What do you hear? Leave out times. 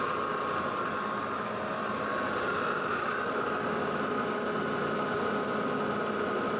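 Lodge & Shipley metal lathe running with its chuck spinning, turning a metal blank down.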